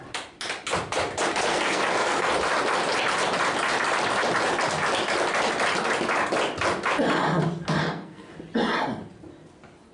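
Audience applauding: a few scattered claps build within a second into steady applause, which thins out near the end with a last short burst of clapping.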